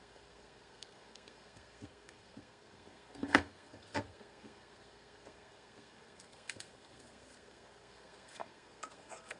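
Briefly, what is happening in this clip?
Metal housing parts of a Hitachi Koki electric polisher being handled and fitted together during reassembly: scattered light clicks and taps.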